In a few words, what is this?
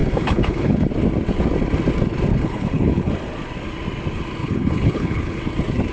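motorcycle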